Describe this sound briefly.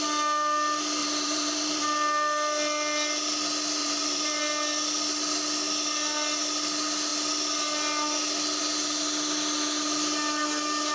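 CNC router spindle running with a steady high whine as its bit carves a relief into a wooden door panel, over a hiss, with higher tones that come and go as it cuts.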